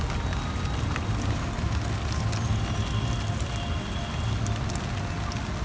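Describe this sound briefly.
A wet nylon cast net being pulled and shaken over mud and a catch of small fish, making scattered light crackles and patters over a steady low rumble.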